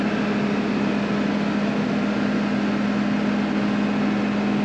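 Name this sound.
engine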